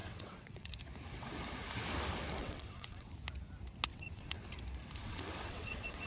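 Beach bonfire of dry branches crackling, with scattered sharp pops, the loudest about four seconds in, over a steady low rumble.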